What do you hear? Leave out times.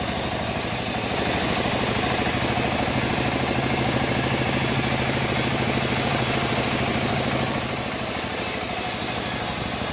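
Homemade bandsaw mill sawing through a teak log: the mill's motor runs steadily while the blade cuts. The hissing of the cut grows brighter and fades in long stretches.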